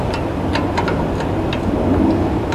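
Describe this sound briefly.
Open-end wrench on a stiff carburetor mounting nut of a Tecumseh 3.5 hp small engine: light metal clicks at irregular spacing as the wrench is re-seated and the nut is worked loose a bit at a time.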